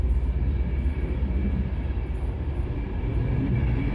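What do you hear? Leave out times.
Unpowered Mark IV passenger coaches rolling past as they are hauled through.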